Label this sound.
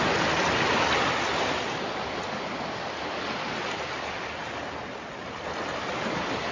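water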